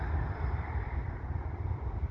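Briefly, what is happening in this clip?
An airliner's engines run at high power on the runway for take-off: a steady roar with a deep rumble underneath.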